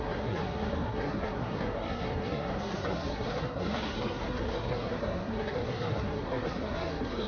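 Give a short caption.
Freight train rolling past, the steady noise of its steel wheels on the rails.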